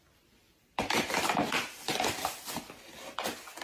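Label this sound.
measuring cup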